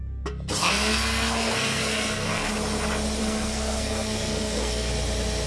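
Electric pressure washer starting up as its trigger is pulled, the motor's pitch rising briefly then running steady, with the water jet hissing and churning into a metal bucket of foaming liquid.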